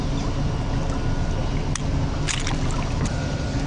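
Boat motor idling as a steady low rumble, with water trickling and a few light clicks.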